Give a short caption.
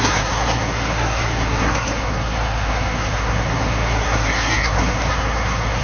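Case 580 Super K backhoe loader's diesel engine running steadily while the backhoe digs.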